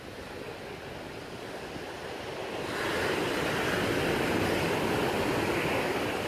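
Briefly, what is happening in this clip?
Ocean surf.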